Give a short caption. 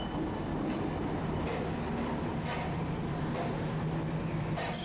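Trams on a street track: an older tram moving off with short, high wheel squeals over a low hum.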